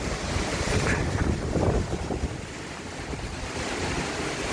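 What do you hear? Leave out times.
Strong storm wind rushing through the trees in gusts, with wind buffeting the microphone.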